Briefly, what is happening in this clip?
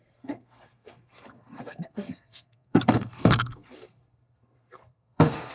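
Cardboard boxes being handled and unpacked.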